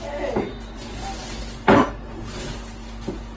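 Hands squeezing and massaging salted shredded cabbage in a glass bowl, bruising it so it releases its juices. A single sharp knock, the loudest sound, comes about halfway through.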